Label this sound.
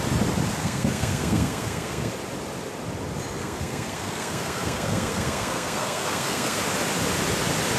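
ocean waves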